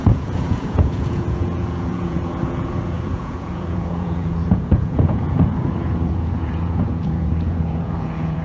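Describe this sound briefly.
Fireworks bursting.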